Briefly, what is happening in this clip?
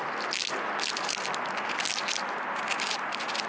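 Small animal feeding at a bird feeder, cracking and pecking at seeds.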